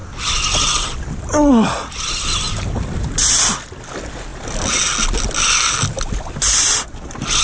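Fishing reel whirring in repeated short bursts, about one a second, while a big Spanish mackerel is being fought on heavy tackle, with a man's single "Oh" about one and a half seconds in.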